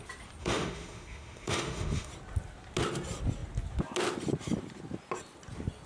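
Meat cleaver chopping a raw chicken leg through the bone on a thick wooden chopping board: four heavy, sharp chops about a second apart, then a lighter one.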